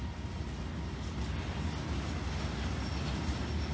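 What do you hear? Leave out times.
Covered grain hopper wagons of a freight train rolling past close by, a steady rumble of steel wheels on rail that swells slightly, with a few sharp rail clicks.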